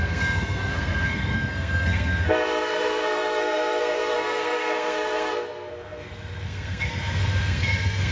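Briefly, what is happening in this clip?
Amtrak P42DC diesel locomotive approaching.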